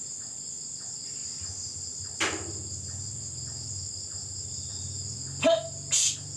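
Night insect chorus, crickets chirring steadily at a high pitch. A few short sounds from close by break over it: a brief noisy sweep about two and a half seconds in, then a sharp click and a short burst of noise about five and a half seconds in.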